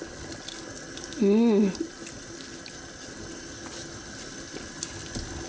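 Fish soup being ladled from a pot into a bowl: faint splashes of broth and light clicks of the ladle. A short hummed vocal sound comes about one and a half seconds in.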